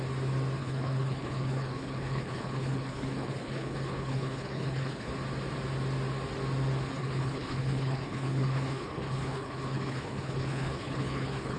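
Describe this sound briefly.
Steady low electrical hum of a Washington Metro 7000-series train standing at the platform with its doors open, its onboard equipment running, over a wash of station noise.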